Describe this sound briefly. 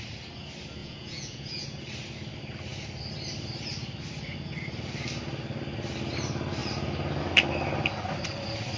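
Small birds chirping on and off over a steady low background hum.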